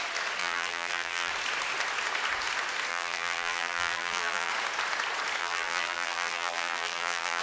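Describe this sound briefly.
Audience applauding.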